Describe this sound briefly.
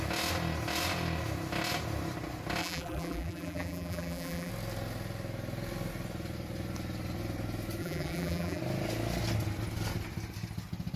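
Small petrol engine of a homemade mini vehicle running as it drives over bumpy yard ground, with its sheet-metal body rattling and clattering.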